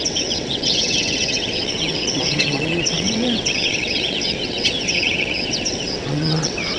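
Small birds chirping in a dense, continuous chorus of quick, high twittering calls.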